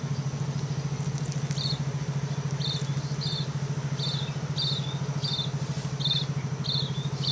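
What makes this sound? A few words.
animal call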